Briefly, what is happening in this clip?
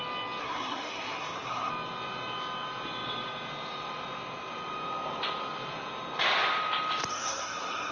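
Genie GS-3246 electric scissor lift raising its platform: the hydraulic pump motor runs with a steady whine.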